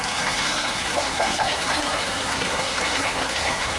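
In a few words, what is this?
tableware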